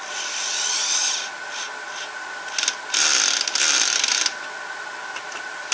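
Drill-driver spinning a bit to drive screws into the countersunk holes of a stainless steel hinge on plywood. There is a softer run about half a second in, then two short loud runs a little past halfway as the first screw seats, and another loud run starts near the end on the next screw.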